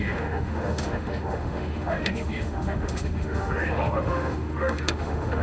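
Pickup truck engine idling with a steady low hum, with people talking quietly over it.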